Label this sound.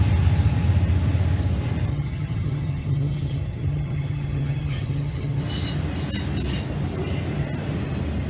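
freight train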